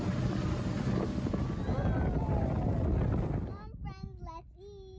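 Wind buffeting the microphone over the rush of water and a motorboat towing an inflatable tube across a lake. About three and a half seconds in, the noise drops away and a high child's voice takes over.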